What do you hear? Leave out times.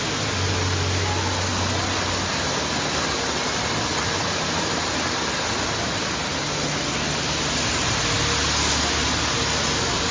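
Window-patching machine running, a steady even rushing noise from its rollers and film feed, with a short run of quick ticks late on.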